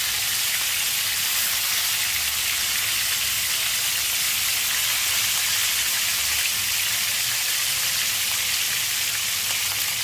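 Chicken thighs sizzling steadily in hot oil in an enameled cast-iron pan as they are turned with tongs to sear the second side, with a low hum underneath.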